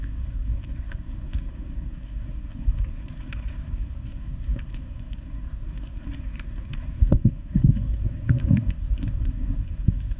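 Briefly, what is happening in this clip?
Muffled water sound picked up by a camera held underwater.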